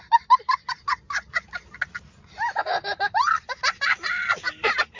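A young child laughing hard: a quick run of short, high-pitched giggles, then longer squealing laughs that swoop up and down in pitch from about two and a half seconds in.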